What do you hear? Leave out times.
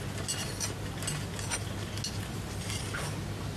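A guinea pig chewing corn leaves close up: a rapid run of fine, crisp nibbling clicks, with a few louder snaps, over a steady low hum.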